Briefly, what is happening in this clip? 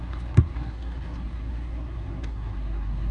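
Road and engine rumble inside a moving Volkswagen sedan's cabin.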